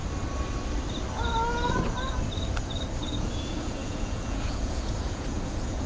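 Outdoor night ambience: a run of quick high chirps from a small animal, about three a second, starting about half a second in, with a brief distant pitched call around one and a half seconds in, over a steady low rumble.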